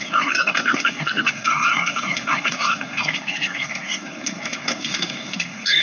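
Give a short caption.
Crinkling and crackling of small taffy wrappers being peeled off by hand, over a run of short, high, wavering squeaks.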